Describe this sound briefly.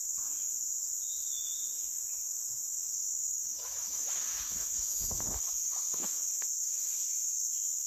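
Steady, high-pitched chorus of insects, with a few scattered knocks and clicks.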